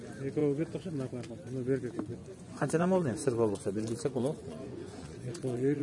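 Indistinct voices of people talking in the background, with a louder wavering call about two and a half seconds in.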